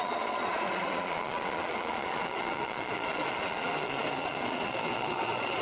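Keikyu 1000 series electric train running alongside the platform of an underground station, a steady loud rumble with high whining tones held over it.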